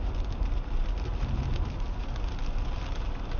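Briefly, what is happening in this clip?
Rain pattering on a car's windshield over the steady hiss and rumble of tyres on a wet highway, heard from inside the cabin of a 2010 Toyota Camry.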